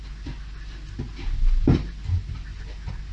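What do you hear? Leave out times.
A wooden spatula scraping and stirring cake crumbs around a nonstick frying pan as they toast.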